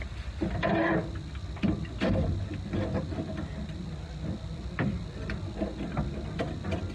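Scattered light clicks and taps of hand tools being handled against a sheet-metal floor pan while it is measured and marked. A louder scraping rattle comes about half a second in, and a sharp knock about two seconds in.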